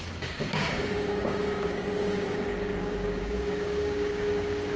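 Hand trigger spray bottle squirting film-install solution twice in the first second, the second squirt the loudest, over a steady background hum.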